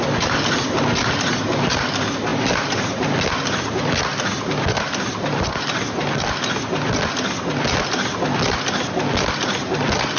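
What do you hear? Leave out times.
Paper cup forming machine running at speed.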